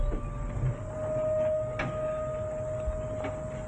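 A steady held tone over a low rumble, with a single sharp click about halfway through.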